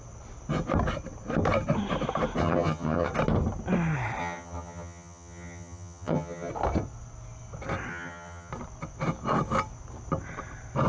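A knife's point and spine scraping and prying at a thin steel tin can, tearing the metal open in irregular spurts of sharp clicks, crunches and rasping scrapes.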